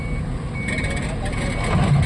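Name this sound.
dump truck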